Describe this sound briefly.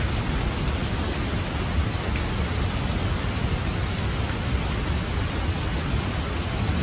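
Steady rain with a continuous low rumble underneath.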